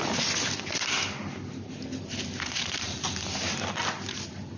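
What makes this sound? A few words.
paper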